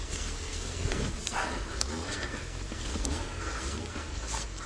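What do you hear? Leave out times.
Stark Varg electric motorcycle's motor whining.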